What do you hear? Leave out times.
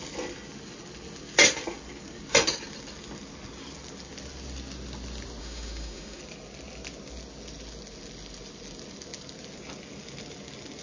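Fried rice sizzling in a wok over a single-burner gas stove as it is tossed and stirred with a ladle.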